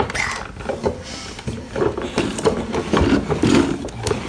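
Irregular plastic clicks, knocks and rattles as a toddler handles and climbs on a plastic ride-on toy, with the loudest knock about three and a half seconds in.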